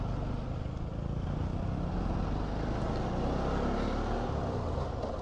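Motorcycle riding: the engine runs steadily under heavy wind rush on the microphone. A sharp click comes near the end.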